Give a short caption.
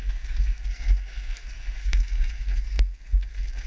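Downhill mountain bike descending a dirt forest trail at speed, heard from a helmet camera: heavy wind rumble on the microphone and tyre noise on dirt, with frequent sharp clacks and rattles as the bike hits roots and stones.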